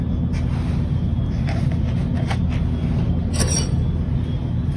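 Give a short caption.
Metal spoons scraping softly through breadcrumbs in a stainless steel bowl while a croquette is coated.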